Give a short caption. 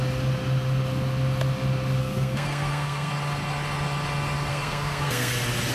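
Snowmobile engine running steadily, heard from the sled it tows across the snow, a low drone whose pitch shifts slightly a couple of times.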